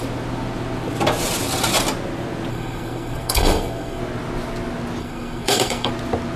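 A metal baking sheet being taken out of a wall oven by hand: a click, a brief rush, a single knock, then a run of sharp metallic clatters near the end, the loudest sounds.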